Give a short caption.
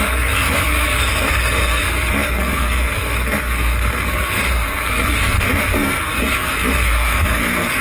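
Motorboat engine running steadily, with wind rumbling on the microphone.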